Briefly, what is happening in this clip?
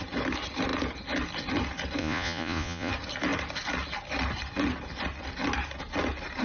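Mouthfuls of hard shaved ice being bitten and chewed.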